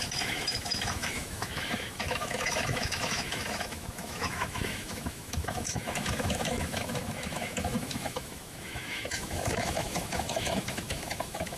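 Light metal clicking and rattling of small cylinder head bolts being threaded into a VIAIR 450C air compressor's head by hand, with one sharper click about five and a half seconds in.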